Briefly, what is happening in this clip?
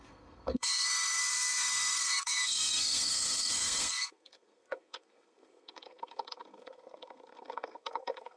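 A sharp knock.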